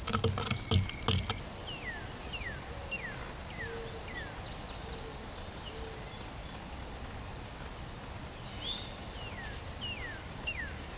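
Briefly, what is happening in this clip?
Steady high-pitched drone of insects, broken by several sharp clicks.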